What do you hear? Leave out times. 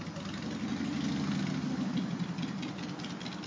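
Harley-Davidson motorcycle engine running while the bike is ridden, a steady low drone that swells and eases as the throttle and speed change.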